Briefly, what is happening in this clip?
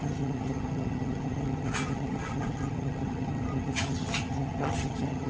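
A steady mechanical hum with several fixed pitches, with scattered light knocks and taps as ladyfinger biscuits are handled and set down in a stainless steel pan and a plastic tub of coffee.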